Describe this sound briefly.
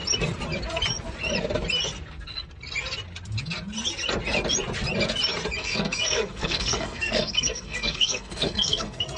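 Strong tornado winds blowing on the microphone of handheld phone footage. The sound starts as a steady rushing noise.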